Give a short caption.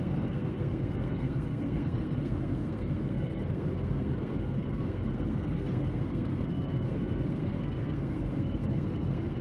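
Steady cabin noise inside a Boeing 737-900 airliner on approach, heard from a window seat over the wing: its CFM56-7B engines and the airflow make an unbroken, mostly deep noise, with a few faint steady whine tones above it.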